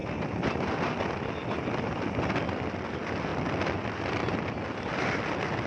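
Steady wind buffeting a phone microphone while riding along a road, with vehicle and road noise underneath.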